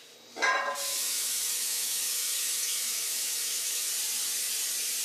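Aerosol cooking-oil spray can sprayed in one long, continuous hiss of about four and a half seconds while greasing a metal loaf pan. A brief voice-like sound comes just before the spray starts.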